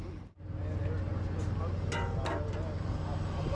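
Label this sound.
truck engine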